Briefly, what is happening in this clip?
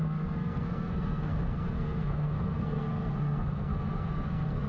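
Yamaha R6 inline-four sport bike engine running at a steady cruising pitch under way, with the revs rising briefly a few times, over a steady hiss of wind and road noise.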